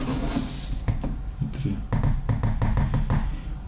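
Small lead snipe shot being poured from a measuring spoon into a 16-gauge brass shotshell. A short rushing rattle comes first, then a run of quick clicks, several a second, in the middle.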